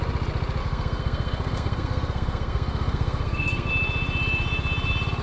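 BMW motorcycle engine running at low speed, with a steady, evenly pulsing low rumble. A high steady tone sounds for about a second and a half, starting about three and a half seconds in.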